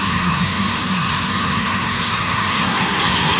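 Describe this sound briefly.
Kubota M6040SU tractor's diesel engine running steadily under load, driving a Maschio rotary tiller that churns through wet soil with a constant clattering hiss.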